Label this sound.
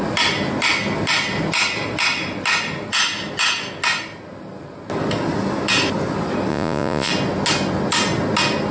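hammer on anvil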